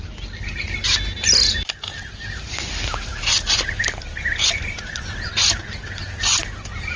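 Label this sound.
knife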